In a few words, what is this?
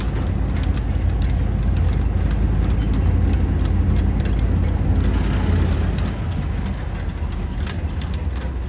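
truck engine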